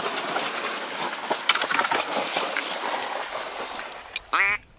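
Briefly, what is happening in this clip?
Reeds brushing and crackling as someone pushes through them.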